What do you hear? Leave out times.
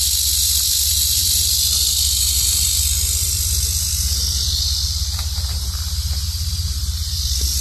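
Timber rattlesnake rattling.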